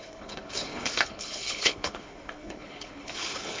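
A few sharp clicks and knocks, the loudest about two seconds in, from things being handled in a boat's under-floor compartment.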